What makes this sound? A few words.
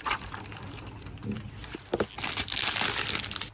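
bubble wrap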